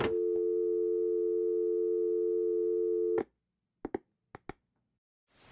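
A click, then a steady telephone dial tone for about three seconds that cuts off sharply. A few short clicks follow, and near the end a burst of TV static hiss begins.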